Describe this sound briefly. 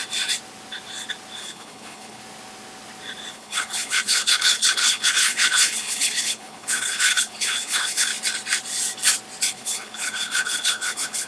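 Hog-bristle filbert brush scrubbing oil paint onto a smooth aluminium composite panel: dry, scratchy rubbing strokes in repeated spells.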